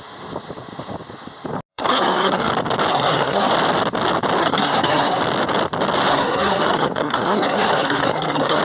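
Passenger express train running at speed, heard from an open window: a steady rush of wind and rolling noise, with wind buffeting the microphone. It cuts out for an instant about one and a half seconds in and comes back louder.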